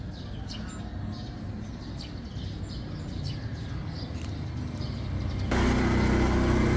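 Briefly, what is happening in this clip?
Outdoor street noise: a steady low traffic rumble with faint bird chirps.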